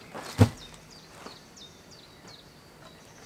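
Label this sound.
bird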